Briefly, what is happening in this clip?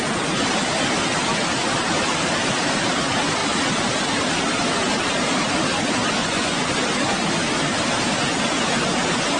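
Dettifoss waterfall: a steady, unbroken rush of heavily falling water.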